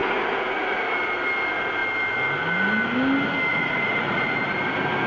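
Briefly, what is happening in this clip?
Mafell Z5EC portable bandsaw, with its 2250 W motor, running steadily as its blade cuts through a large timber beam, a constant whine over the sawing noise.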